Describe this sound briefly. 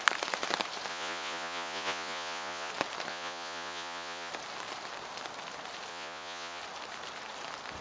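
A stream of urine splattering steadily, with scattered small crackles through it.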